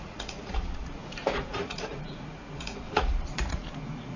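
Computer keyboard typing: irregular key clicks, singly and in short clusters, as code is typed.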